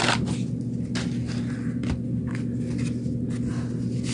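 Wax-paper wrapper of a trading-card pack crinkling sharply just after the start as the cards are pulled out. Then soft rustling and sliding of the cardboard cards being handled, over a low steady hum.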